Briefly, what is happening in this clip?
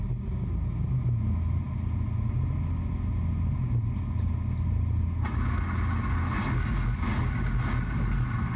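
Rallycross car engines running on the starting grid, heard close up from a bonnet-mounted camera: a deep, loud engine sound whose note rises and falls.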